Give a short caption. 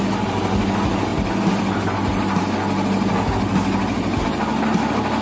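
Concrete mixer machine running, a steady mechanical drone with a constant low hum.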